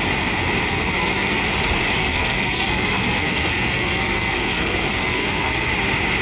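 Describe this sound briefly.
Steady outdoor ambience.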